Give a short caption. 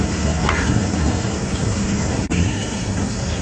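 Steady outdoor background noise with faint insect chirring.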